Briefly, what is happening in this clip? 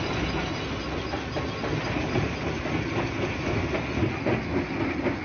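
Rock crusher breaking stone.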